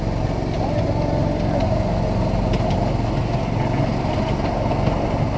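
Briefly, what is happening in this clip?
Miniature railway train running along its track.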